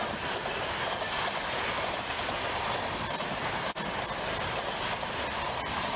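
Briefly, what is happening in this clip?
Indian Railways express train passing close at about 105 km/h on straight track.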